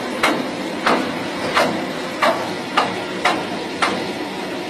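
Padfoot soil compactor working on a steep dirt slope: a steady machine noise with seven sharp metallic clicks, each falling quickly in pitch, coming about every half second and stopping about a second before the end.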